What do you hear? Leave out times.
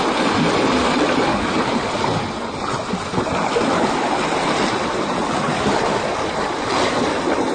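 Sea waves breaking and surging against a rocky shore: a continuous rush of surf and foaming water.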